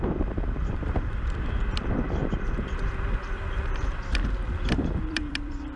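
Wind rumbling on the microphone while riding a Kaabo Mantis Pro electric scooter, with scattered sharp rattles and clicks. A motor whine comes in about halfway through and slides down in pitch near the end.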